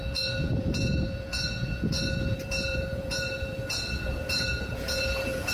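Class 52 steam locomotive rolling slowly into the station: a regular hiss about twice a second over a low rumble, with a few steady ringing tones over it.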